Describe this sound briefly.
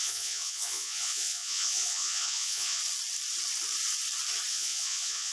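Sliced onions and chillies frying in hot oil in a kadai.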